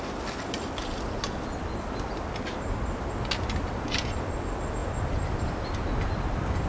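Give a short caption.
Dry twigs and brush crackling and snapping underfoot or in hand as a person moves through dead branches in the forest.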